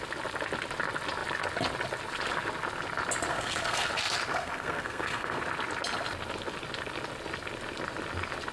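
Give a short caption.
A stainless steel pan of kimchi and napa cabbage broth boiling hard on a gas stove.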